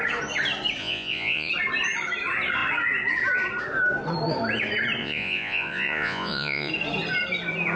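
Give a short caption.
Dense chorus of caged white-rumped shamas (murai batu) singing at once, fast varied phrases and harsh calls overlapping without pause.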